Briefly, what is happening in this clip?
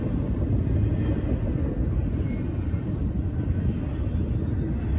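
Double-stack intermodal container train rolling past: a loud, steady rumble of the well cars' wheels on the rails.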